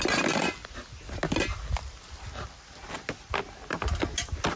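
Metal camp cookware and utensils clinking and knocking as hands rummage through a plastic storage box, with a louder clatter in the first second, then scattered light clinks.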